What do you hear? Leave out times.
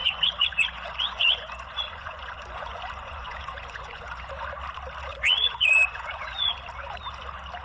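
Steady rush of running water, like a stream or small waterfall, broken several times by clusters of short, rapid, high-pitched chirps.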